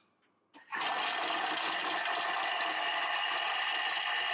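Vorwerk Thermomix chopping fresh garlic at speed 5: the blade motor starts about a second in with a loud, steady whir.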